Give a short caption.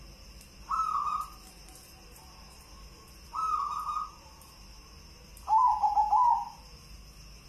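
Zebra dove (perkutut) cooing.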